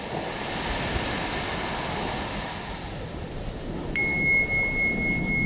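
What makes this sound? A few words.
bell chime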